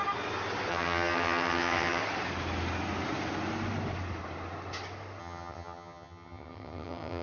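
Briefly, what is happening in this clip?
Garbage truck engines running and revving.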